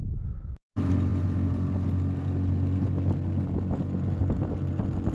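Wind on the microphone, then after a brief dropout about half a second in, a small boat motor running steadily at one constant pitch while the boat moves across open water, with wind noise over it.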